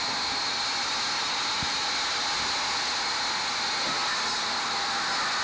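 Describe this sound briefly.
Large band saw running loud and steady as it rips small teak logs, a constant high-pitched whine over dense machine noise.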